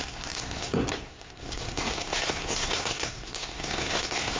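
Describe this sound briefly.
Shiny metallic gift wrap being crinkled and torn open by hand, an irregular crackling rustle throughout.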